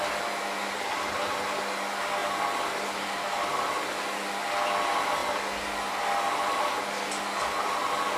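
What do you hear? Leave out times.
Electric hand mixer running steadily with a motor hum, its beaters working a floury mixture in a stainless steel bowl.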